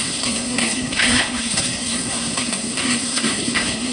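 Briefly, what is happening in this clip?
Egg fried rice sizzling on a flat iron griddle while two metal spatulas scrape and chop through it, with frequent sharp clacks of the blades on the plate.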